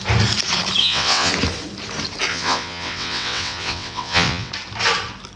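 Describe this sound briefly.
Close-up chewing and wet mouth noises from someone eating french fries, irregular and noisy, with a few low bumps.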